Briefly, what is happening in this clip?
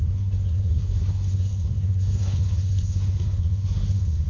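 Water sprayed on and off from a hose nozzle onto a car's bodywork, over a steady low motor drone.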